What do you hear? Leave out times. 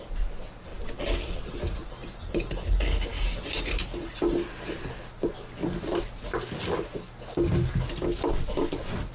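Bent gouge (kliukarza) hollowing the bowl of a cedar spoon: an irregular run of short scraping cuts, steel shearing through wood, with the odd sharper knock. The cedar is cutting stubbornly and resisting the blade.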